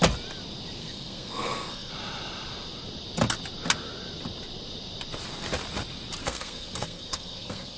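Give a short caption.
Steady high insect drone as outdoor ambience, with scattered sharp clicks and knocks of gear being handled.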